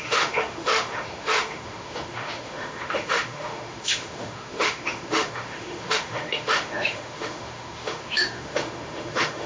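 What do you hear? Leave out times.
Close-miked eating sounds: chewing and mouth smacks, with wooden chopsticks clicking against a rice bowl, an irregular string of short clicks.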